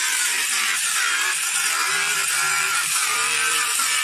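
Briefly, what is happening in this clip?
DeWalt angle grinder with a cutting disc slicing through the rusty steel outer sill of a car.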